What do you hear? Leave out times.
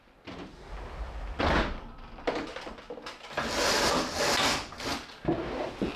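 Sharp knocks and clicks of handling.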